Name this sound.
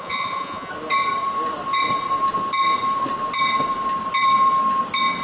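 train bell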